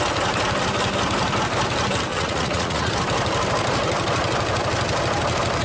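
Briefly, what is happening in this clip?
Two-cylinder John Deere diesel tractor engines running steadily at low speed with a rapid, even knocking beat.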